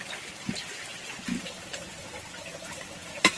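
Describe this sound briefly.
Beaten egg with chopped greens frying in oil in a wok.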